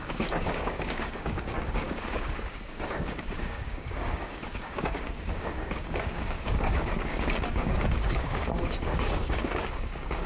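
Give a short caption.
Downhill mountain bike at speed on a rough trail: tyres on dirt and rock and the bike rattling over bumps, with low wind rumble on the microphone.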